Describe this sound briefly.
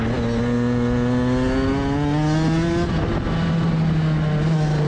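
Go-kart engine heard from the driver's seat, its revs dropping as the kart slows into each corner and climbing again on the throttle out of it, over and over.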